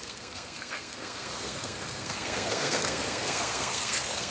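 Small waves lapping and washing at the shore's edge, a steady watery wash that grows louder in the second half.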